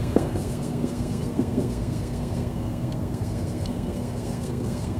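Dry-erase marker writing on a whiteboard: a run of short marker strokes.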